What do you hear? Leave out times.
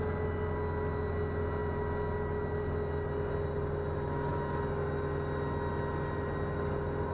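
Kamov Ka-26 helicopter in low, steady flight, heard from inside the cockpit: its two nine-cylinder Vedeneyev M14V-26 radial engines and coaxial rotors give a steady low drone, with a steady whine on top from the engines' iron cooling fans.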